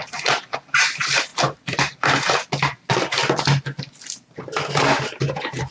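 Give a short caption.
Cardboard box of hockey cards being opened and its packs handled and torn open: a run of short rustling, crinkling and tearing noises.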